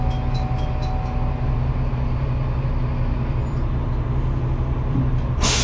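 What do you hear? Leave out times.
Diesel railcar running on the rails, a steady low rumble with a faint, evenly spaced ticking.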